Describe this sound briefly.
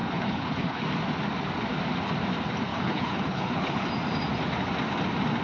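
Combine harvester running steadily while cutting paddy.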